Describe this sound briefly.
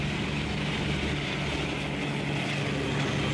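Diesel locomotive engine working hard, a loud steady drone with evenly spaced engine tones.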